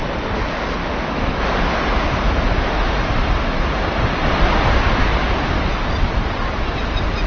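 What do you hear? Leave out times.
Surf washing onto a sandy beach, with wind rumbling on the microphone.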